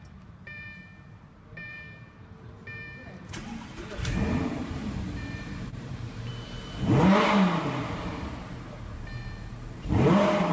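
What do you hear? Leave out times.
Lamborghini Gallardo LP 550-2 Balboni: dashboard warning chimes beep at ignition.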